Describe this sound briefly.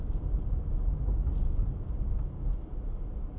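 Car cabin noise while driving: a steady low rumble of engine and road, with a faint engine hum.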